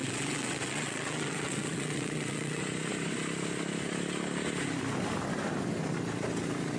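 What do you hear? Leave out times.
Motorcycle engine running steadily while riding at speed, with wind and road noise over it.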